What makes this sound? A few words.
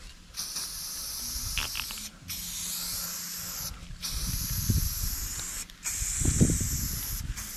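spray can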